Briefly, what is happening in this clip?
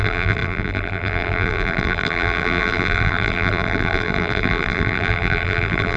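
Lionel toy train running on three-rail tinplate track: a steady electric motor hum and wheel rumble with scattered clicks from the rails.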